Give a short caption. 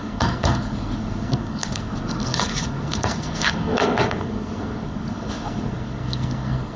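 Handling noise of a smartphone unboxing: scattered sharp clicks and knocks of the phone and its cardboard box and paper insert being handled, with light rustling.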